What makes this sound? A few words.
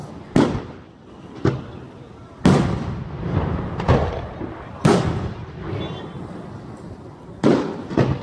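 fireworks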